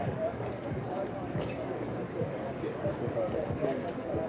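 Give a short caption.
Indistinct voices talking and calling, with no clear words, broken by a few sharp clicks.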